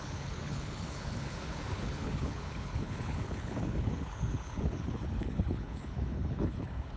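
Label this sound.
fire truck siren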